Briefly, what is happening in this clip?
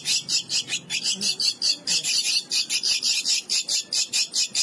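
Javan myna nestling begging for food: a loud, rapid, harsh stream of short high calls, broken only by a few brief pauses.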